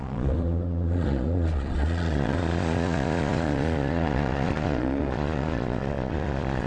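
Ford Shelby GT500's supercharged V8, fitted with a VMP Gen 3R supercharger, revving under throttle: the engine note dips and then climbs steeply in pitch about two seconds in, holds high with a slight waver, and drops quieter shortly before the end.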